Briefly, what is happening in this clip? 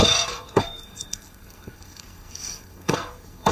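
Heavy cleaver chopping a whole fish on a wooden log block.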